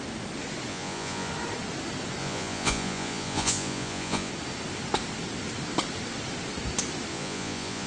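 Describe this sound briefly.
Steady rushing of a river.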